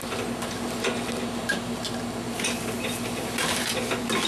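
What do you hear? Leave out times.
Dishes knocking and clinking in the wire racks of an open dishwasher as a toddler handles them: scattered light knocks.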